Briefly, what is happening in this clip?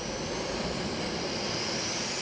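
Xicoy X120 model turbojet engine running on a test stand.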